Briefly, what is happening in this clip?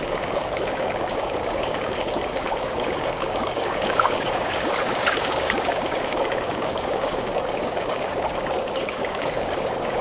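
Steady trickling and pouring of running water, an even wash of sound.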